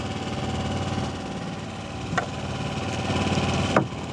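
A fishing boat's engine idling steadily, with two short sharp knocks about a second and a half apart, the second near the end.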